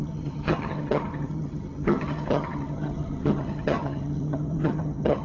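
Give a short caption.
Alpine coaster sled being hauled up the lift section on its steel rails: a steady low mechanical hum with irregular clacks and rattles from the sled and track.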